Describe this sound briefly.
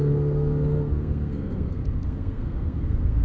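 Interior sound of a 2023 Subaru BRZ's 2.4-litre flat-four, breathing through a catless unequal-length header and HKS Hi Power single-exit catback, in a hard pull toward redline.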